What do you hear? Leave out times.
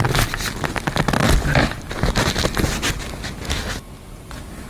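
Rooftop tent fabric rustling and crinkling as it is handled.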